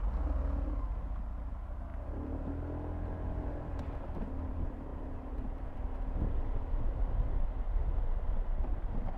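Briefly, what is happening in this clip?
City road traffic heard from a moving bicycle: motor vehicle engines running close by.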